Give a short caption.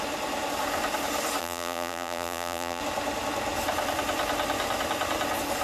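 Bench belt sander running steadily.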